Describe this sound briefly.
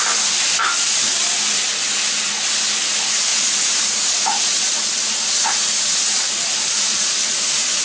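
Freshly added chopped tomatoes frying with onions and peanuts in hot oil in a nonstick pan, making a steady sizzle, stirred with a slotted spoon that scrapes and taps the pan now and then.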